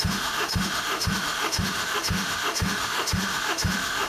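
Hyundai G4KJ 2.4-litre four-cylinder engine cranking without starting, turned over for a compression test of its third cylinder. A steady whine is overlaid with an even thump about twice a second. The cylinder holds about 13 bar.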